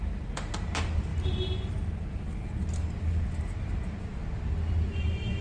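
A steady low hum, with two sharp small clicks about half a second in from tweezers handling a phone's button flex cable on the bench. Short high chirping tones sound twice, briefly.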